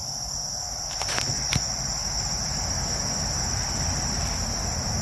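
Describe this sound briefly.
A steady chorus of night insects chirping.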